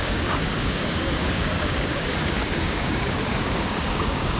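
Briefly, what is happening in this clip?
Steady outdoor street ambience: an even rushing noise with no distinct events.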